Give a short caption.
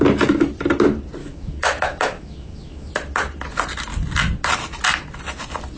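Plastic toy fruit and vegetables being cut apart with a wooden toy knife: a run of sharp clicks and taps of wood on plastic in short clusters, with brief rasps as the Velcro-joined halves pull apart.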